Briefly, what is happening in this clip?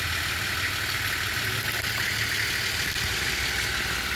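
Steady low mechanical hum.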